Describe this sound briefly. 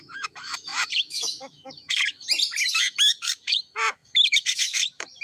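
Javan myna singing hard: a nearly continuous run of chattering, squawks and whistles.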